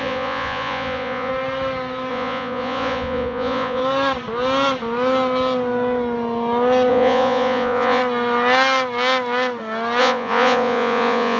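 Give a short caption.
Snowmobile engine held at high revs while the sled skips across open river water, growing louder as it approaches.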